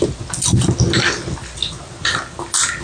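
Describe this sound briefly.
Pizza being chewed.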